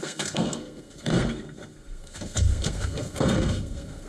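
Knocks and thuds of a car's plastic front bumper cover being pulled free and handled: a sharp knock about half a second in, a louder thud just after a second, a low rumble, then another loud thud about three and a half seconds in.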